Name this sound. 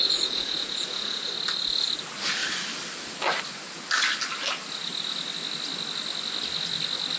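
animal call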